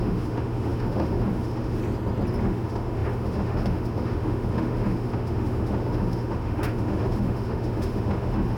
Sound effects > Objects / House appliances
Quite a long (and very easy to loop) recording of a tumble drier going through multiple short cycles then one big long cycle Window was open and it was raining when this was recorded so you may hear some slight sounds of rain but it's hard to notice Recorded with a 1st Generation DJI Mic and Processed with ocenAudio
bathroom, clothes, clothing, drier, dryer, laundromat, laundry, machine, rumbling, tumble, wash, washer, washing, washing-machine